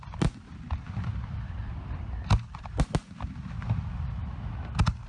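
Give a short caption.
Professional 3- and 4-inch aerial firework shells bursting overhead in quick succession.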